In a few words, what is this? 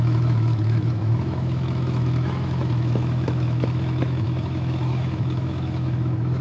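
car exhaust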